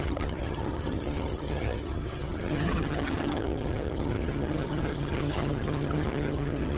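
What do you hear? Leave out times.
Mountain bike ridden along a dirt trail: tyres rolling and the bike rattling and clicking over bumps, with a steady hum underneath.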